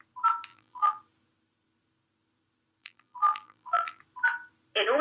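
Phone keypad touch tones (DTMF) as digits are keyed into an automated phone menu: three short beeps about half a second apart, a pause of about two seconds, then three more. This is a date of birth being entered. A recorded automated voice starts up near the end.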